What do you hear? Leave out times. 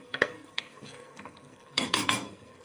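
Chicken pieces with chopped onion and chickpeas being stirred in oil in a cooking pot over frying sizzle.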